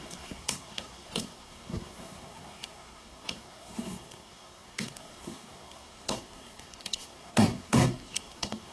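Swiss army knife blade tapping and scraping against the glass touchscreen of a Sony Ericsson Xperia Active phone: irregular short, sharp clicks, the two loudest, slightly longer scrapes about eight seconds in.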